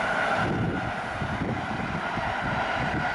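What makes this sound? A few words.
passenger train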